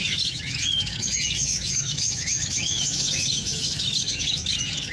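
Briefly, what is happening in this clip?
A flock of budgerigars chirping and chattering without a break, many short high calls overlapping.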